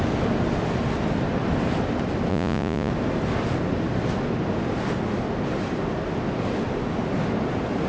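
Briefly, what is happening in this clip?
Steady rushing noise of ocean surf and wind.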